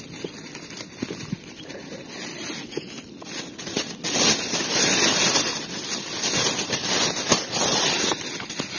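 Close rustling and rubbing of clothing and a plastic bag against the microphone as a landed tilapia is handled and bagged. It gets much louder about three and a half seconds in and stays loud until shortly before the end.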